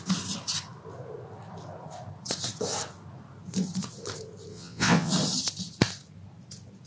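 Sheet of paper being folded and pressed flat on a tabletop, rustling and crackling in about four short bursts as corners are folded in and creased. Two sharp taps come midway.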